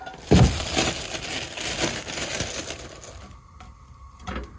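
Frying pan and tongs being handled: a hard clunk about half a second in, then a crackling hiss that fades out over the next two seconds or so, and a light knock near the end.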